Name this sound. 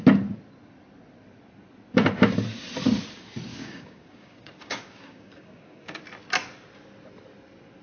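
handling noise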